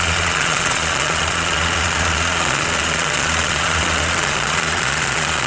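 Steady low electrical hum with an even hiss: the background noise of an old home-movie soundtrack, with no other sound over it.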